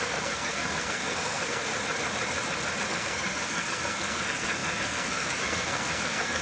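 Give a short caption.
Yongwon SP300 cone crusher running under load as gravel is fed into its bowl and crushed: a loud, steady mechanical din.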